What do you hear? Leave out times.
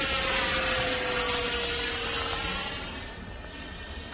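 Freewing F-16 RC jet's 90 mm electric ducted fan whining as the model flies past.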